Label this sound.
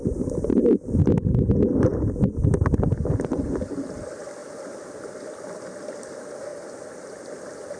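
creek water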